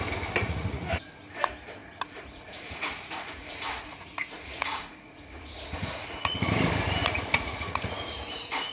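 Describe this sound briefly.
Spoon and ingredients knocking and clinking against an aluminium cooking pot.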